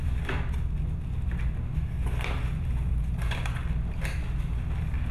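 Paper shopping bag and cardboard rustling and crinkling several times as kittens paw and climb into it, over a steady low rumble.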